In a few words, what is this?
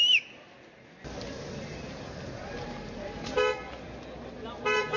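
car horn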